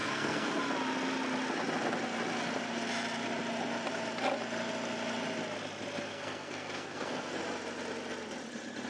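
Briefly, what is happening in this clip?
2004 Polaris 600 twin ATV engine running under load while plowing snow, its pitch wavering as the throttle changes.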